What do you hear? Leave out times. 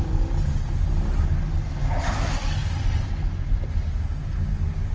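Steady low rumble of a car driving on the road.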